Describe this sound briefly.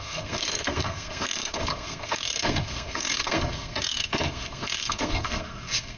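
Click-type ratchet torque wrench ratcheting in repeated strokes as it tightens the oil filter housing to 222 inch-pounds.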